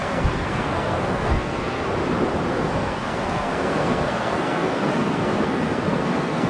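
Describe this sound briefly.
Ocean surf: small waves breaking and washing in among boulders onto a sandy beach, a continuous rush of water and foam that swells and eases.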